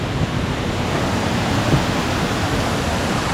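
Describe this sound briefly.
Borovniščica stream rushing over its rocks and waterfalls in high flow, a steady roar of water.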